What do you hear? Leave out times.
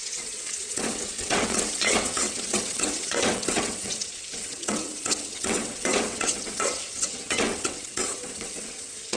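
Chopped onions sizzling as they fry in hot oil in an aluminium pot.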